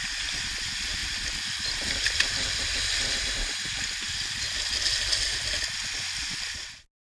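Sea waves washing and sloshing against shore rocks, with wind buffeting the microphone as a low rumble. The sound fades out quickly about seven seconds in.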